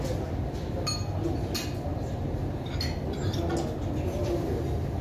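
Spoons and cutlery clinking against bowls and dishes, a handful of sharp clinks over the steady low hum of a busy dining room.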